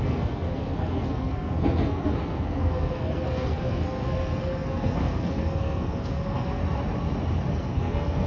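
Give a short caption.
Inside a Tokyo Metro 05 series subway car on the move: a steady rumble of wheels on rail with scattered clicks from the track.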